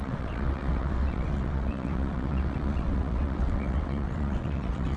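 Container ship's engines giving a steady low drone as the ship passes, with a few faint bird chirps.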